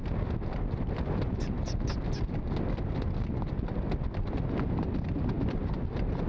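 Hoofbeats of a two-year-old Standardbred filly pulling a jog cart at speed on a dirt training track: a quick, even clip-clop, about four to five beats a second, over a steady low rumble.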